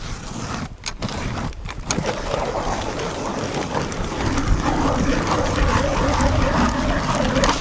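Ice auger drilling a hole, its blades grinding through a snow crust and a waterlogged slush layer into the ice. A few crunches come first, then the steady grinding starts about two seconds in and stops abruptly near the end.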